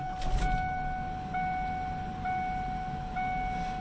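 A 1995 Ford F-150's dashboard warning chime dinging in a steady repeat, a bit under once a second. Beneath it the truck's 351 Windsor 5.8-liter V8 starts with a brief loud burst about half a second in and then runs at a low idle.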